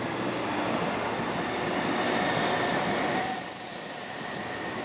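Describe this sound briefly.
An MTR East Rail line Metro-Cammell electric train (MLR) is pulling out and running past. The wheels rumble steadily on the rails with held whining tones, and the sound slowly fades as the train leaves.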